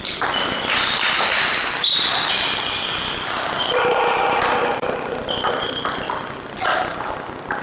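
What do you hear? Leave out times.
Table tennis ball clicking back and forth off the paddles and the table in rallies, with short quieter pauses between points.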